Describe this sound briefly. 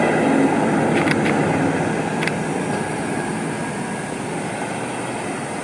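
Kintetsu 1010 series electric train pulling into the station and slowing to a stop.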